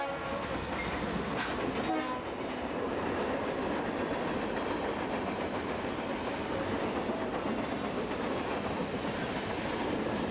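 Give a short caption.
Freight train of covered hoppers and boxcars rolling past.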